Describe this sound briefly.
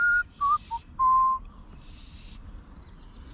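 A person whistling a tune in three phrases, each starting high and stepping down note by note, with short, louder noises now and then in between.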